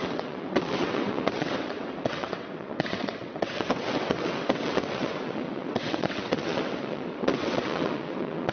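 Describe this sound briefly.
Aerial fireworks display: a dense, continuous barrage of launches and shell bursts, with many sharp bangs in quick succession over a steady rushing noise.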